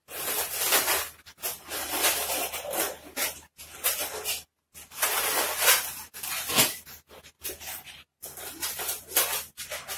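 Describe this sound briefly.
Latex modelling balloons being twisted and handled by hand, the rubber rubbing in irregular bursts with short pauses between.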